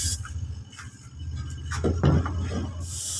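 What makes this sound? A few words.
spray gun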